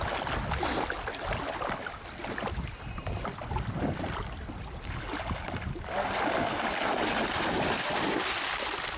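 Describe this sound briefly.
Wind buffeting the microphone, with water splashing from a swimmer kicking in the lake.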